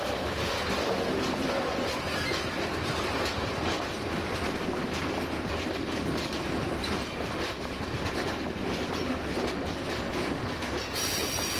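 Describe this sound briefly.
Covered hopper wagons of a freight train rolling past close by, their wheels clattering over the rail joints in a steady rumble, with a little wheel squeal.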